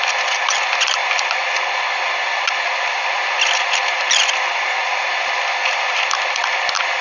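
Scattered small clicks and light rattles of wires and plastic connectors being handled and fitted together, the loudest click about two and a half seconds in, with a brief rustle midway, over a steady background hiss.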